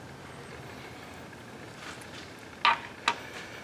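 Two sharp clicks about half a second apart, late on, as the Kwikset lock cylinder plug with its key is handled.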